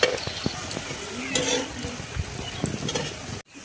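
Khurma dough sticks deep-frying in oil in an iron kadai, with a perforated skimmer clicking and scraping against the pan. A short pitched call, like an animal's, comes through about one and a half seconds in.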